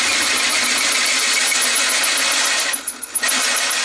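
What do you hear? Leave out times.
Drill press running a 64 mm Kraftool hole saw that cuts into a wooden board.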